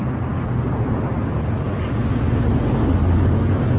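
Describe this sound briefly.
Road traffic rumble, with vehicles passing.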